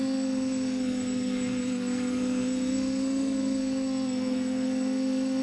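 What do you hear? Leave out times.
TBS Discovery Pro quadcopter's electric motors and propellers buzzing steadily in a hover, heard from the camera mounted on the craft.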